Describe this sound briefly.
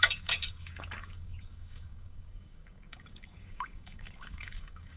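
Muddy water in a shallow pool splashing and dripping as a thin rod prods and stirs in a mud crab's hole.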